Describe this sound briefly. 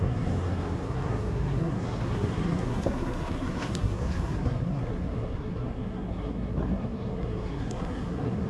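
Boat motor running with a steady low hum, under wind buffeting the microphone and the wash of water against the hull.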